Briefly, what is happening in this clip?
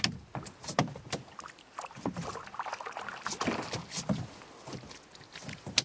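Irregular knocks, clunks and rattles of gear and a fishing rod against a canoe's hull and the crate on its floor as things are handled in the boat.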